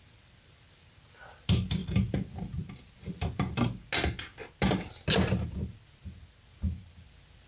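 Fist pounding on the aluminium case half of a Suzuki Vinson ATV engine to seat the sealant-coated case halves together: a run of irregular, sharp knocks beginning a couple of seconds in and dying out near the end.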